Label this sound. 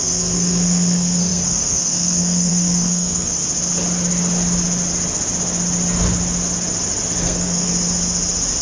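insects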